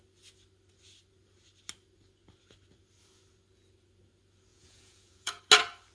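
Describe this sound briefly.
Metal teaspoon scraping lightly over ground coffee in a Bialetti Brikka moka pot's filter basket, a run of soft repeated swishes with a few faint ticks of the spoon on the basket's metal rim.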